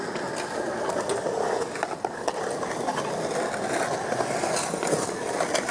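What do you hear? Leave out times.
Skateboard wheels rolling on concrete, with repeated sharp clacks of the board popping and landing.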